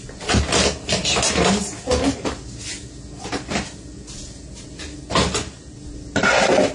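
Kitchen cupboard doors and their contents knocking and clicking as someone rummages for things: a run of separate knocks, the loudest one about a second before the end.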